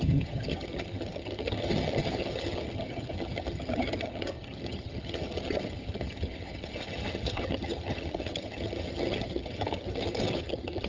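Mountain bike riding on a rough dirt singletrack: tyres on dirt and the bike rattling, with irregular clicks and two sharp knocks over bumps about five and a half and seven and a half seconds in, and leaves brushing past the bike.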